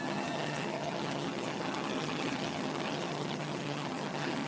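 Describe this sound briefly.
Several stock car engines running at speed around an oval track, a loud, steady wash of engine noise with engine notes falling and rising as cars go past.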